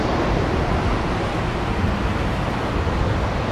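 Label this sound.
jet engine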